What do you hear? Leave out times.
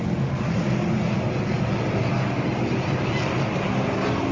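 A pack of IMCA stock cars racing on a dirt oval, their V8 engines running at racing speed in a loud, steady, blended drone.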